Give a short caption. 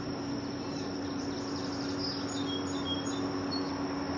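A steady high-pitched insect drone runs throughout, with a few scattered bird chirps.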